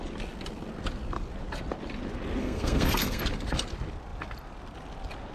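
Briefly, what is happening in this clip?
Mountain bike ridden over a dirt trail: rolling tyre noise with frequent rattles and knocks.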